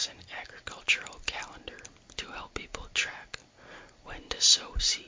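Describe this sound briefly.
A man whispering close to a microphone.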